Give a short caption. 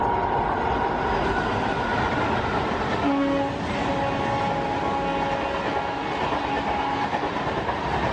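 WAP-4 electric locomotive hauling a passenger express through at speed.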